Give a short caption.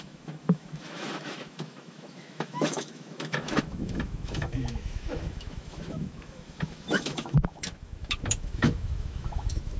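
Knocks, bumps and small clicks of people moving about a sailboat cockpit and eating from bowls.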